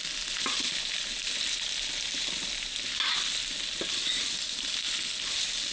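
Chopped onions and whole spices sizzling in oil in a stainless steel pan while a metal spoon stirs them, clinking and scraping against the pan now and then, most sharply about three seconds in.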